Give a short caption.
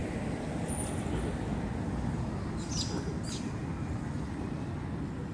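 Steady outdoor background rumble.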